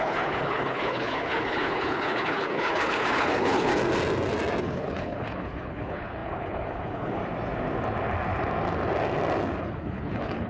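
F-16 fighter jet flying past in a banked turn, its jet engine a loud rushing noise that is loudest about three and a half seconds in and eases a little after.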